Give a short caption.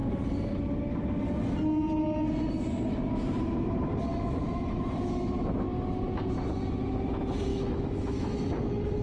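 Suburban electric train pulling away from a station and gathering speed, heard from the open doorway. Its motor whine rises steadily in pitch, with wheel clicks over the rail joints and a dense running rumble.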